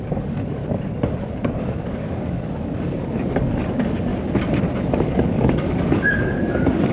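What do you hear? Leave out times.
1945 Franco-Belge 040 KDL narrow-gauge steam locomotive (an 0-8-0) working a train of wagons as it draws near.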